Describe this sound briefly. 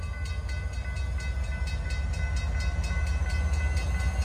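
CSX freight diesel locomotives working a local train.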